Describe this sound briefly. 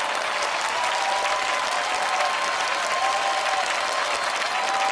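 Steady, dense applause that holds at one level throughout.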